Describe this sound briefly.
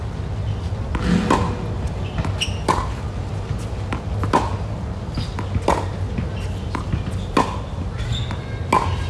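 Tennis rally.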